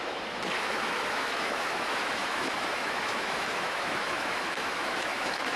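Steady rushing of a nearby stream, with a sharp click about half a second in and a few faint ticks and rustles as a paper map is handled.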